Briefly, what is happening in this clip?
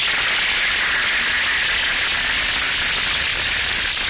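Steady rushing hiss of wind and motion noise on the microphone of a snowmobile riding at speed over snow, with the sled's engine faint beneath it.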